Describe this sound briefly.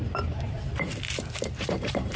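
Stone rubbing on stone: a hand-held grinding stone worked back and forth over a flat sil-batta slab, crushing whole spices and dried chillies with a little water into a paste, in quick, irregular gritty scrapes and crunches.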